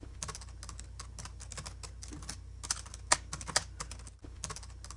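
Fast typing on a computer keyboard: a quick, uneven run of key clicks with a few louder strokes, over a low steady hum.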